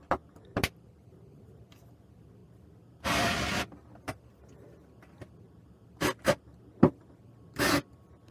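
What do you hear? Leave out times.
A screwdriver working the screws of the slow cooker's chrome control-panel housing: scattered clicks and taps of tool on metal and plastic.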